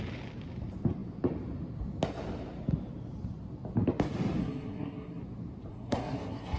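Fireworks going off: a string of about ten sharp bangs at irregular spacing, each followed by a rumbling tail. The loudest come around three and a half seconds in.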